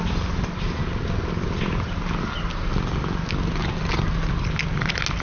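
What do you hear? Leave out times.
Domestic cat purring steadily while eating, with dry kibble crunching in sharp bursts over the low purr.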